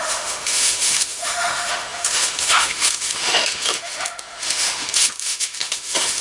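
A dog whining in short high notes while running about, amid rustling and sharp knocks, the loudest about two and a half seconds in.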